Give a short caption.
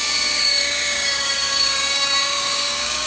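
Hubsan H101D toy RC helicopter's small electric main and tail rotor motors whining in flight.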